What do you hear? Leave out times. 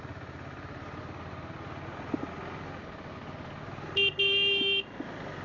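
Motorcycle engine running at low speed on a rough dirt track, with scattered light knocks.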